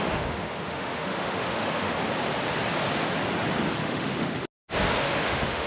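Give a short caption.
Ocean surf washing over a rocky shore, a steady rushing noise that swells and eases, mixed with wind buffeting the microphone.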